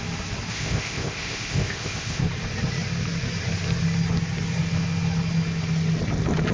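Speedboat engine running steadily at speed with a low hum, with water and wind rushing past.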